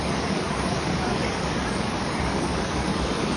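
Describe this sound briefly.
Fountain water splashing and falling steadily, an even, unbroken rush of water.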